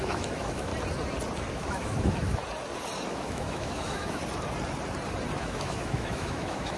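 Wind buffeting a handheld camera's microphone, a continuous low rumble with a stronger gust about two seconds in, over the general noise of a busy city street.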